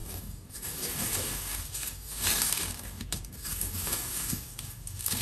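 Lumps of charcoal being piled by hand onto a forge fire, with light, irregular clinks and crackles as the pieces land and settle.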